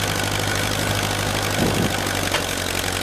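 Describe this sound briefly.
Ford 2N tractor's four-cylinder flathead engine started cold on its six-volt system.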